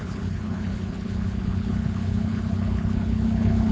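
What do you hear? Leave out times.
Steady low hum of a running motor or engine, with no breaks, slowly growing louder.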